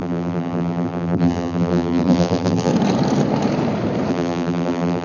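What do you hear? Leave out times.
Train running on the rails in a station.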